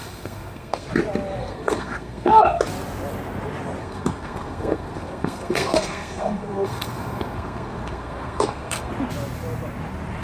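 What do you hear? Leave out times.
Tennis balls struck by racquets during a doubles rally.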